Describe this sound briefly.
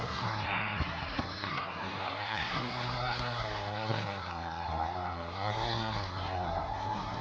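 Wind buffeting the microphone of a camera riding along on a moving bicycle, with rough road and rattle noise.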